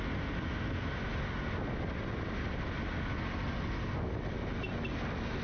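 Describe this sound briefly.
Bajaj Pulsar 200NS motorcycle's single-cylinder engine running steadily at cruising speed, with wind noise from riding.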